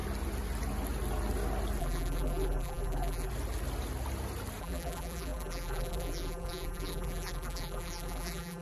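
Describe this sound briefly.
Water running and trickling steadily.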